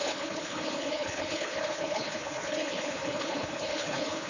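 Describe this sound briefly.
Many honeybees buzzing together in a steady, unbroken hum.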